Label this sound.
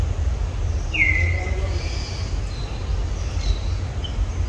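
bird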